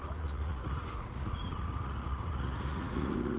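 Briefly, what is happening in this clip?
Motorcycle engine running steadily under the rider, with wind rushing over the onboard microphone while riding through traffic.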